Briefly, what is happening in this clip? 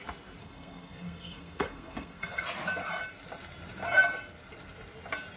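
Steel spatula stirring and scraping sliced onions frying in a stainless steel pot, over a faint sizzle. After a few light clicks.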